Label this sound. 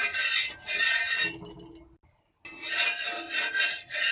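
metal scraping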